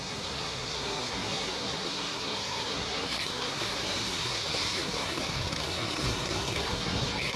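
Wind blowing on the microphone, getting stronger toward the end, with a couple of short faint clicks.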